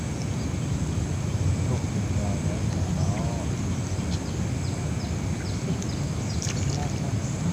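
Outdoor pond-side ambience: a steady low rumble under faint, scattered high chirps of small birds. A distant voice is heard faintly about two and a half seconds in.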